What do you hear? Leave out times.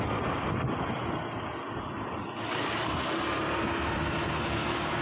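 Motorcycle running steadily at riding speed, its engine note mixed with wind noise on the microphone.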